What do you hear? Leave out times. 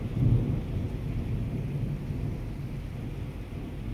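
Heavy rain falling steadily.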